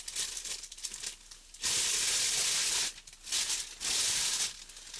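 Crinkly rustling of packaging or a bag being handled by hand, with two louder rustles about two seconds and four seconds in.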